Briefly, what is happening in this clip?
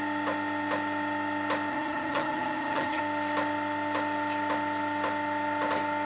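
Motor of a pull-testing rig running steadily with a whine of several fixed tones while it loads a worn pulley on a steel cable.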